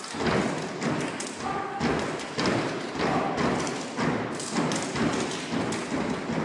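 Fraternity step routine: several steppers stomping in unison on a raised stage platform, with hand claps and body slaps, making a fast, continuous run of sharp thuds.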